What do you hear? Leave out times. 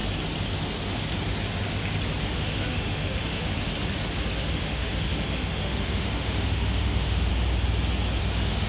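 Steady airport terminal background noise: a low hum under an even hiss, with a thin high-pitched whine above it.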